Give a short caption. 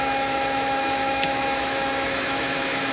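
Small portable mini fan, Envow Haneulbaram, running with a steady whir of motor and blades. It opens with a button click that steps it up to a faster speed, its hum rising slightly in pitch.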